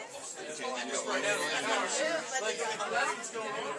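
Background chatter of a small crowd in a room, several voices talking at once with no clear words.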